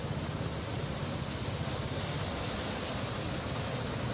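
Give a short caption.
Cars driving through floodwater on a street: a steady rush of water sprayed up by the tyres.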